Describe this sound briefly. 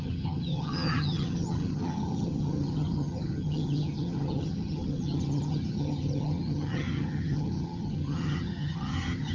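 Birds chirping and calling, many short high chirps throughout, over a low steady background rumble.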